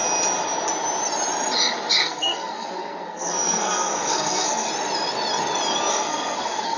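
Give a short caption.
Radio-controlled model wheel loader's electric motors and hydraulic pump whining at high pitch, the whine rising and falling as the bucket is raised, over a steady hum.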